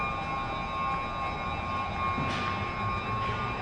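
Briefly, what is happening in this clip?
Sapporo subway Tozai Line train standing at the platform with its doors open, giving a steady hum with several high steady whines from its onboard equipment.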